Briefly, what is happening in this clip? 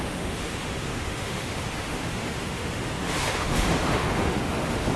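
Thunderstorm ambience: a steady rush of rain, wind and rough sea.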